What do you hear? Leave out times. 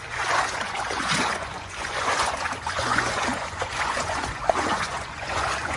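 Shallow rocky creek running, with irregular splashing of legs wading through the water.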